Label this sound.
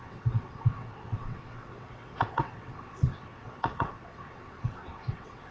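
computer mouse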